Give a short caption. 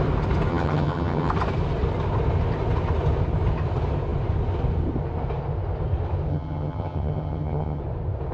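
Sagarika Express, a Bangladesh Railway meter-gauge passenger train, passing close by. A diesel locomotive's low engine hum comes first as it approaches.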